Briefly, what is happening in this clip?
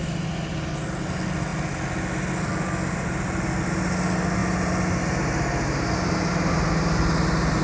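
John Deere tractor's diesel engine running steadily under load while pulling a five-furrow reversible plough through the soil.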